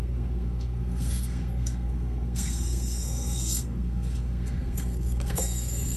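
Steady low hum of background room noise, with a brief faint rustle about two seconds in and a single sharp click about five seconds in.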